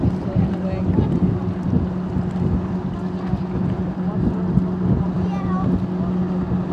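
Motorboat engine idling with a steady low hum, wind buffeting the microphone over it.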